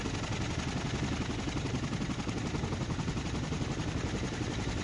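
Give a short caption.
CH-47 Chinook's tandem rotors turning on the ground with its twin turboshaft engines running: a loud, steady, rapid chop of rotor blades over the turbine noise.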